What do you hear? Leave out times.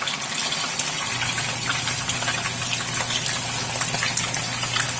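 Seasoned shrimp frying in hot oil in a frying pan, with a steady sizzle and scattered spatter pops.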